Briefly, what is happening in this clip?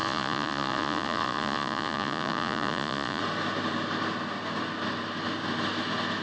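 A self-propelled forage harvester and its tractor running steadily while chopping maize for silage.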